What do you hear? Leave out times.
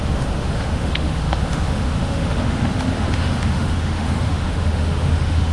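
Mitsubishi ASX 1.8 MIVEC inline-four petrol engine idling, a steady low hum.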